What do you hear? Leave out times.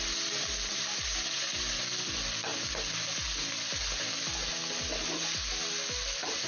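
Sliced onions and chicken sizzling in hot oil in a wok over high heat, stirred with a spatula that scrapes and clacks against the pan now and then, a few clacks standing out louder.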